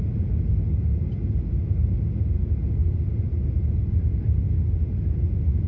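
Steady low rumble inside an airliner cabin in flight: engine and airflow noise heard at a window seat during the descent.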